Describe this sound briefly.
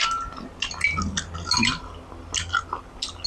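A person chewing boiled chicken up close to the microphone, mukbang style: irregular mouth clicks and smacks.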